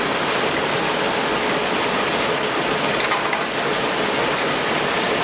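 Six-spindle Conomatic automatic lathe running in production: a steady, dense mechanical din of turning spindles and cutting tools with an even hiss, and a faint steady hum underneath.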